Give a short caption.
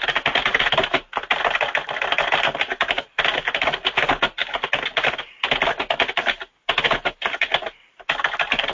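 Computer keyboard typing in fast runs of keystrokes.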